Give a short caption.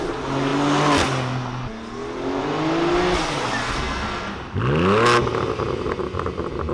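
BMW G80 M3's twin-turbo inline-six revving through a Fi Exhaust valvetronic catback.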